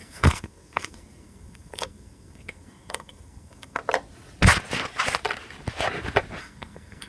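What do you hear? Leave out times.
Handling noise of small toys on a table: a few sharp knocks and clicks as a plastic figure, slime and plastic markers are picked up and set down.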